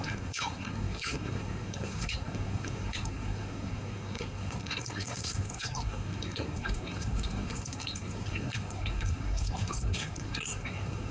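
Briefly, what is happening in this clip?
Close-up eating sounds: long palabok rice noodles slurped off a fork and chewed, with many small wet mouth clicks.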